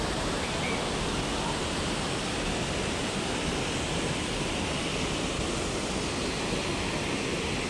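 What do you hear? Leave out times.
Fossil Creek waterfall: a steady rush of falling water.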